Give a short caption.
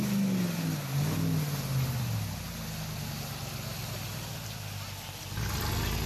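Ford F-150 pickup's engine revving hard in repeated bursts, each rising and falling in pitch, as its tyres spin and throw mud through a deep muddy rut.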